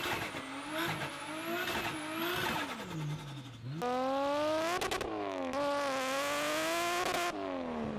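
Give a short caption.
Nissan Skyline R33's turbocharged RB25DET straight-six revving hard in a string of runs and drive-bys, pitch climbing through the revs and dropping away as the car passes, several times over.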